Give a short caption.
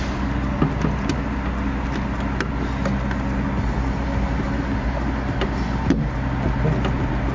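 Steady low machinery drone, with a few small sharp clicks and a brief rustle as a screwdriver works a screw terminal on a DIN-rail terminal block.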